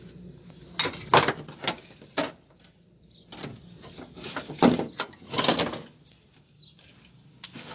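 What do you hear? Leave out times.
Car body repair at a rusted door sill.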